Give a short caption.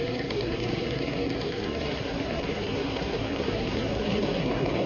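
Helicopter flying low overhead carrying a slung water bucket.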